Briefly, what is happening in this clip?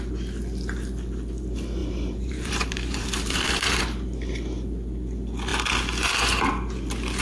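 Wet crunching and crackling as fingers tear open a fish's stomach and pick through its contents on a wooden cutting board.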